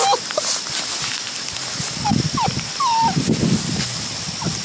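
Four-week-old Labrador retriever puppies whining in short high yelps, several of them, some rising and some falling in pitch, over the rustle of footsteps in grass.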